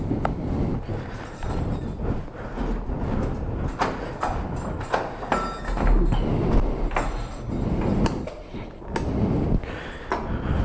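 A series of irregular knocks, clicks and clatters over a low rumble, loudest a little past the middle.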